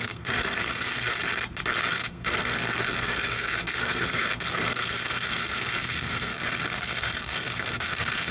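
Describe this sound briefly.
Arc welding steel angle iron to a camper's frame.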